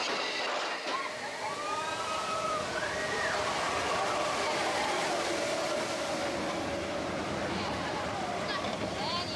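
Expedition Everest roller coaster train running along its track, a steady loud rumble and rush of air, with wavering high squeals over it in the first half.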